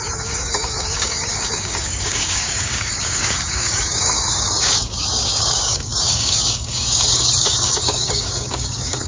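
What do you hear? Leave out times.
Axial SCX24 mini RC crawler's small brushed electric motor and gears running with a steady whine as it drives over leaf litter and stones, with a constant hiss behind it.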